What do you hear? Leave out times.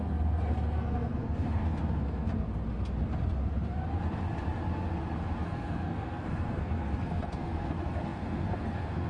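Tour vehicle's engine and drivetrain running while the vehicle drives over a dirt track: a steady low drone with a whine that slowly rises and falls as the speed changes, and frequent knocks and rattles over bumps.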